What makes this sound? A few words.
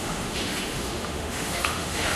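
water splashing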